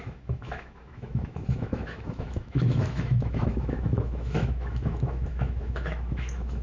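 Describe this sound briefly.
A Shetland sheepdog and a Jack Russell terrier play-fighting on a couch: panting, with irregular scuffling and rustling of paws and bodies on the cushions.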